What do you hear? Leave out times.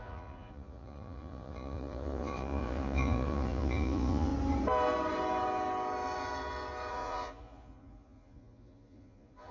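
A CSX freight locomotive's multi-chime air horn sounds for a grade crossing in four blasts: a long one, a short one, a long one, and after a pause another long one. Between and after the blasts the diesel and the train's wheels rumble as it passes.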